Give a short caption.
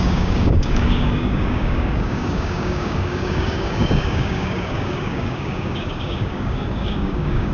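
Road traffic at an intersection: motor scooters and cars passing below, a steady rumble of engines and tyres.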